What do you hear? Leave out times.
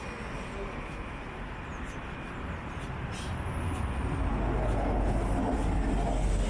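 Street traffic: cars and buses passing close by on a city road.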